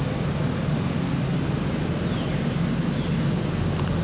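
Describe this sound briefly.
Steady low rumble of motorbike traffic passing on a road, mixed with wind on the microphone. A few faint short high chirps come through here and there.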